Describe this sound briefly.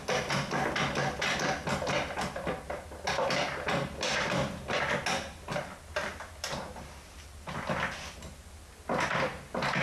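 Office chairs being moved and handled: scattered knocks, clatter and scraping of their frames and parts.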